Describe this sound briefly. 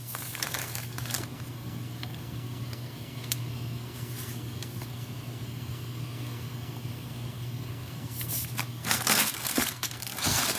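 Plastic bag crinkling and rustling as gift items are handled in a cardboard box, in three spells, over a steady low hum.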